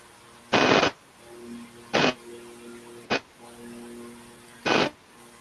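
Four short bursts of hiss with a faint hum between them: a video call's audio breaking up over a failing internet connection.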